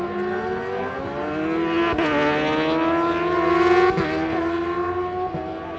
Unit 3 Within Snetterton Circuit, W Harling Rd, Norwich, United Kingdom - british superbikes 2006 ... superbikes ...
british superbikes 2006 ... superbikes free practice ... one point stereo mic to minidisk ...
17 June